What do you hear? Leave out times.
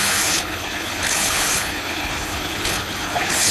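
A wooden spatula sanded on a motor-driven drum sander: a steady motor hum under the rasp of the abrasive drum on wood.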